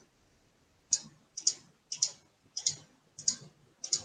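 Computer mouse button clicking, about seven faint, separate clicks roughly every half second, as the debugger's step control is clicked repeatedly.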